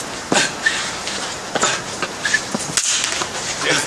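Boots scuffing and slapping on concrete paving during jit dance footwork: a few sharp, irregular hits, the loudest about half a second in and near the three-second mark.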